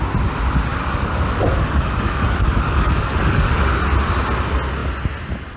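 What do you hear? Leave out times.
Steady traffic on a multi-lane highway.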